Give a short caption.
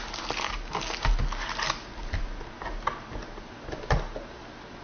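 Foil-wrapped Panini Contenders trading card packs crinkling and the cardboard box knocking as the packs are pulled out of the box and stacked on a table.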